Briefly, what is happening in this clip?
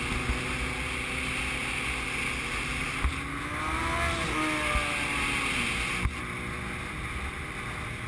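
Motorcycle engine running under way, its pitch sliding up and down with throttle and gear changes, under heavy wind rush on the microphone.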